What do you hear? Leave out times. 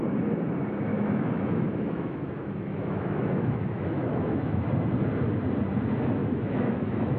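Boeing 747-400 jumbo jet climbing out after takeoff.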